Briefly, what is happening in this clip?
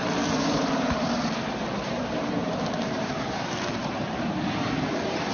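A pack of super late model stock cars racing on a short oval, several V8 engines running hard at once. The engine notes rise and fall over and over, the pitch dropping as each car passes.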